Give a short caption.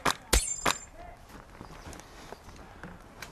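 Airsoft guns firing in rapid bursts.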